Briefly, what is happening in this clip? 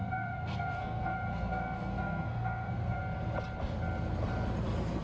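Level-crossing warning bell ringing in a steady repeating pattern as the DE70 701 diesel locomotive approaches.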